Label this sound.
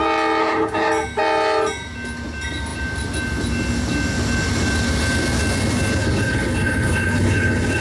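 passenger train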